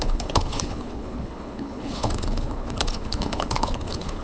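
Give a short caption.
Typing on a computer keyboard in a few short bursts of keystrokes, with pauses between them.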